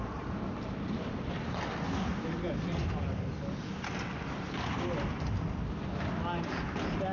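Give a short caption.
Ice hockey game in play heard from the players' bench: a steady rink din with a series of knocks and thuds from sticks, puck and boards.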